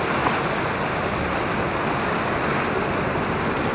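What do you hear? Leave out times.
Colorado River whitewater rushing and splashing around a rowed river boat running a rapid.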